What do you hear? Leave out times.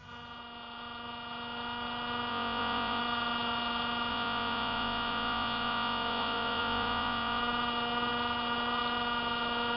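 The Hubsan Spy Hawk FPV plane's electric motor and propeller whining steadily in flight, heard close up from its onboard camera.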